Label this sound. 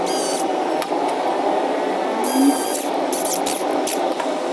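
electric screwdriver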